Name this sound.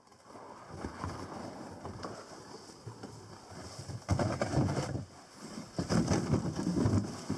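kayak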